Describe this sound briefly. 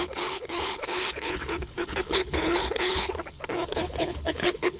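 Hamster noises.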